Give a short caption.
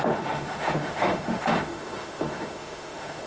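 Homemade wooden hand plane being pushed in short strokes along a board held in a vise, shaving wood on a trial run.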